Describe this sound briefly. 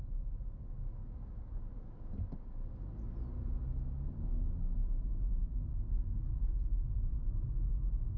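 Car interior road noise picked up by a windshield-mounted camera: a steady low rumble of engine and tyres.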